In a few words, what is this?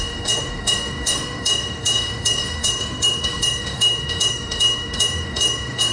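crossing bell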